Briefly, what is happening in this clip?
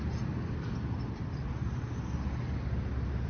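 Street traffic noise, with a vehicle engine running steadily as a low hum under a general roadway hiss.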